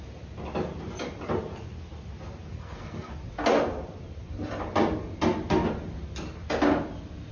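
Irregular clanks and knocks of tools and parts being handled during repair work on an old vehicle, over a low steady hum. The loudest strike comes a little under four seconds in, with more around five seconds and near seven seconds.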